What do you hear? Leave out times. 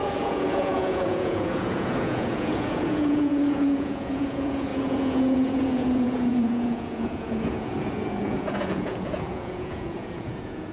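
A Kintetsu electric train runs into the station, wheels rumbling over the rails, its motor whine falling steadily in pitch as it brakes.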